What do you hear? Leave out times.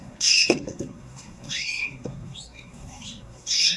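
Canaries chirping.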